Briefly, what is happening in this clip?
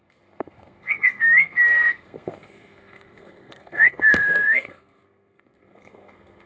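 Clear high whistling.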